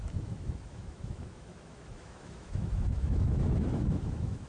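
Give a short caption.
Wind buffeting the microphone in three low rumbling gusts.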